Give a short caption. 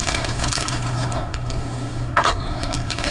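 Plastic packaging crinkling and rustling as small 3D-printed resin model parts are unwrapped, with scattered light clicks and taps as the pieces are set down on the table. A faint steady low hum runs underneath.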